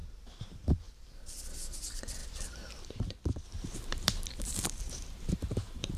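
Bare fingers rubbing and scratching the fluffy fur cover of a homemade binaural microphone, heard very close: irregular rustling with soft low thumps as the hands press on it.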